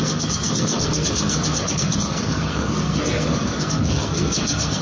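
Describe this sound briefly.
Colored pencil scratching on paper while shading, in runs of quick back-and-forth strokes.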